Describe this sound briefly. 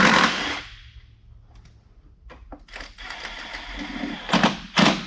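Air impact wrench running in several short bursts.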